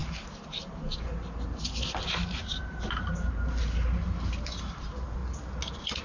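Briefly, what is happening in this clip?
Hands handling a plastic Konnwei OBD adapter and its coiled cable and connector: scattered plastic clicks, taps and rustles.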